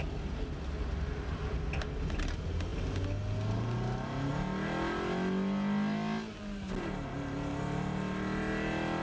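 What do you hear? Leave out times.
Lotus Elise's four-cylinder engine heard from inside the car, pulling hard up the gears.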